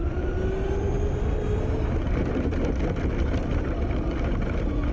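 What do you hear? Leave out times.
Onboard sound of a Traxxas Slash 2WD RC truck driving at speed: a loud, steady rumble with the electric motor's whine rising and falling as it speeds up and slows.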